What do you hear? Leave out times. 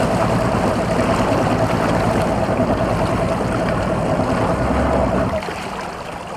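Outboard motor of a bass boat running at speed, with rushing wind and water. The engine note holds steady with a whine.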